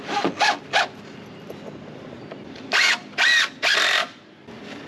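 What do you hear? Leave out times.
Cordless power driver driving screws into wooden roof framing.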